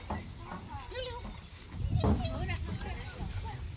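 Indistinct voices of people talking, with a low rumble underneath and one loud, sharp thump a little past halfway through.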